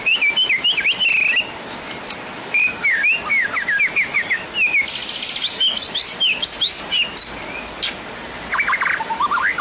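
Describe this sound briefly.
Steady rain hiss with a songbird singing short, varied phrases of whistles, chirps and quick sweeping trills over it.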